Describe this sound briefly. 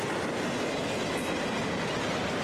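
Double-stack intermodal container train rolling past: a steady, loud rumble and clatter of well-car wheels on the rails.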